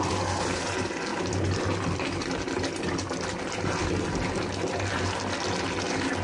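Wooden spoon stirring chickpeas and chicken through a watery gravy in an aluminium pot, the gravy bubbling and sloshing on medium heat, with small ticks of the spoon against the pot and one louder knock about three and a half seconds in.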